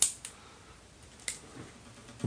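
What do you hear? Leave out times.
Handling noise from a folding knife and rifle parts on a workbench.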